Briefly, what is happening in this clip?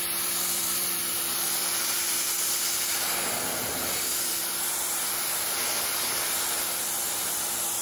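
Small Kärcher 1700 PSI electric pressure washer running steadily, its pump motor humming under the continuous hiss of the water jet spraying across a canoe hull.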